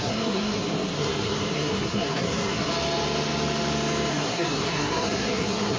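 Doosan DX140 wheeled excavator's diesel engine idling steadily.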